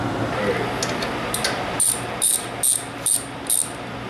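Ratchet wrench being worked on a rear brake caliper bolt: five short bursts of clicking, about two a second, in the second half, over a steady low hum.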